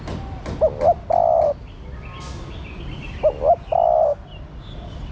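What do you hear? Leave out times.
Female spotted dove cooing.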